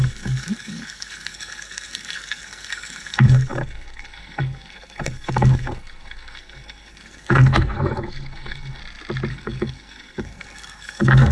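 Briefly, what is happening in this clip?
Underwater ambience heard during a freedive: a steady faint high hum.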